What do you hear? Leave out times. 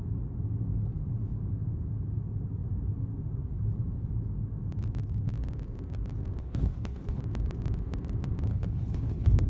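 Road and engine rumble heard inside a moving car's cabin, low and steady.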